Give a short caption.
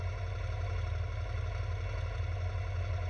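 Yamaha Grizzly 600 ATV's single-cylinder engine running at low speed with a steady low hum, the note easing off and picking up again a few times.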